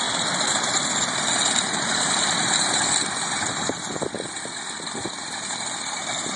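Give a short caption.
Small engine of a motorized Schwinn Stingray OCC chopper bicycle running as it is ridden around, growing louder and fainter as the bike moves nearer and farther.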